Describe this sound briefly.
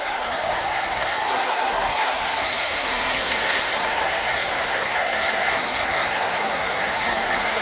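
Electric drive motor and gearbox of a 1/10-scale RC crawler whining steadily as it drives, the pitch drifting up and down, with a low uneven rumble underneath.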